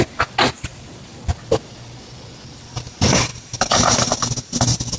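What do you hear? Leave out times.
German shepherd splashing in the water of a plastic kiddie pool.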